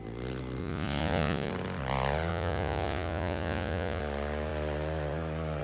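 Dirt bike engine under hard throttle as it climbs a steep dirt hill. The pitch climbs, then drops with a gear change about two seconds in, and the engine then pulls steadily at high revs.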